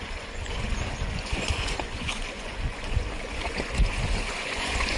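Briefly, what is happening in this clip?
A shallow rocky stream trickling and babbling over stones.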